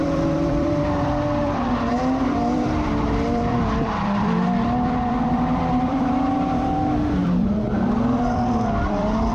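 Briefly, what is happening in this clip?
Drift car's engine heard from inside the cabin, revving up and down continuously through a drift run.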